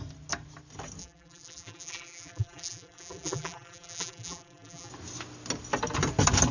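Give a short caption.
Irregular small clicks, taps and scraping of hand-handled metal and plastic parts as a plunger and spring are fitted into a GE dishwasher's drain solenoid, over a faint steady hum.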